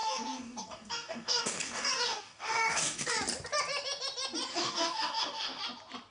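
A baby laughing in repeated bouts of belly laughs, each broken into quick pulses.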